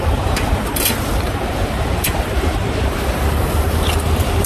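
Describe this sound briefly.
A fishing rod and baitcasting reel being handled: a handful of short, sharp clicks and ticks over a steady low outdoor rumble.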